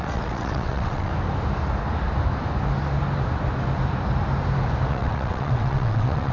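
Steady low mechanical rumble with a held hum that grows stronger about two and a half seconds in.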